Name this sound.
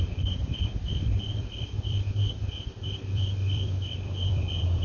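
cricket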